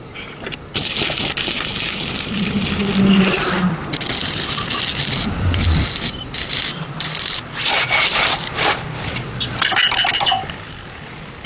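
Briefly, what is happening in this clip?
Electric arc welding.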